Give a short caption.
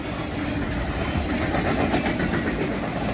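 Freight train cars rolling past, steel wheels clattering over the rails, with a few louder knocks along the way.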